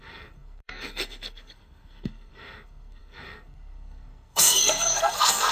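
A cat sniffs repeatedly at a socked foot, in short soft sniffs a little under once a second. About four and a half seconds in, a sudden loud, harsh noisy outburst takes over.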